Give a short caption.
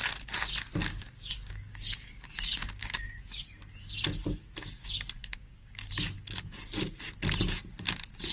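Scissors cutting and snipping at a thin polypropylene plastic bag, with the bag crinkling under the hands. The snips and rustles come in irregular runs.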